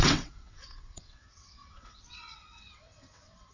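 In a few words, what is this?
camera handling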